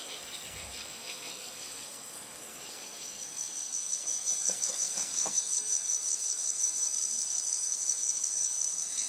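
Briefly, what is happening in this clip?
Rainforest chorus: insects trilling steadily.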